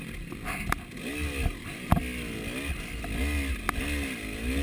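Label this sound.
dirt bike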